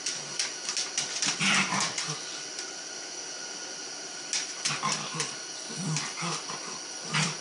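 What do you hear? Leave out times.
Small dogs, a papillon and West Highland white terriers, at play: short, scattered dog vocal sounds.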